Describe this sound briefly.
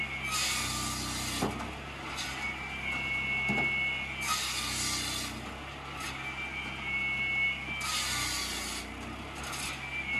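Petrol-engined log saw with a 700 mm circular blade, its 13 hp engine running steadily and the blade whining.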